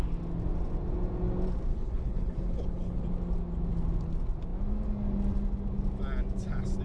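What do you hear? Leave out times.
Honda Civic Type R FK8's 2.0-litre turbocharged four-cylinder engine driven hard through the gears, its pitch climbing under acceleration and dropping at each gear change.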